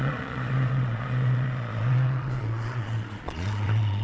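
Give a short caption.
Nissan Patrol four-wheel drive's engine working under load up a slippery grassy slope.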